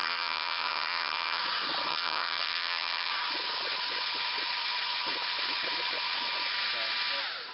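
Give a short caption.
Handheld Conair hair dryer running steadily, a rush of air with a constant high whine, blowing heat onto a plastic car bumper cover to soften it so the dent can be pushed out.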